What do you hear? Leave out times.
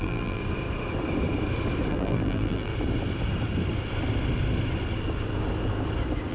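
Honda XR150L's single-cylinder four-stroke engine running under way, its note rising and falling with the throttle.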